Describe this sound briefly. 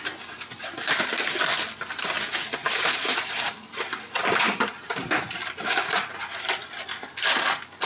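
A cardboard Topps Chrome baseball card box torn open by hand and its foil card packs pulled out: a busy run of tearing, crinkling and rustling with short knocks.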